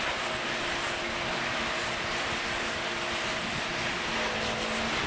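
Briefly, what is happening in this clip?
Steady engine drone with a few constant tones, under a loud continuous rushing noise.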